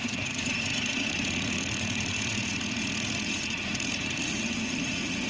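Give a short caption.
Messerschmitt Bf 109E-3's Daimler-Benz DB 601 inverted V12 just fired up and running at a steady idle.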